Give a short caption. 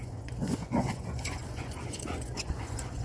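Dogs at play on grass.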